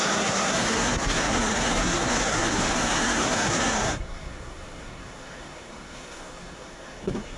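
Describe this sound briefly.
Whitewater rapids of a mountain river, the Duckabush, rushing over boulders: a loud, steady rush of water.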